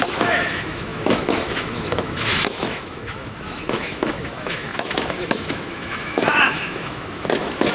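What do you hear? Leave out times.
Soft tennis rally: a hollow rubber ball struck by rackets and bouncing on the court, heard as a long series of sharp, separate pops.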